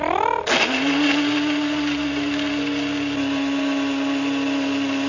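Electric mixer grinder with a steel jar, blending strawberries, milk, sugar and ice cubes. It starts about half a second in and runs steadily at full speed: a loud, even whirr with a constant motor whine.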